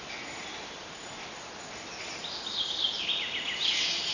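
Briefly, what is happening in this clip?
Pine martens calling high in a tree during mating.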